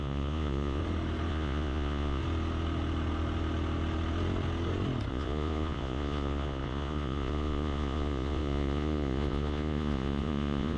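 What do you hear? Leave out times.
KTM 350 XC-F dirt bike's single-cylinder four-stroke engine under way, revving up and down through the gears.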